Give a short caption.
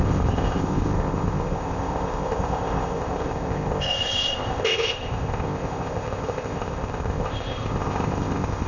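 Royal Enfield motorcycle engine running steadily at low speed, heard from the rider's seat.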